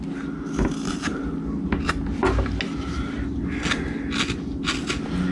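Upsweep carving knife shaving wood in a series of short, faint scraping cuts, cleaning off gouge marks, over a faint steady hum.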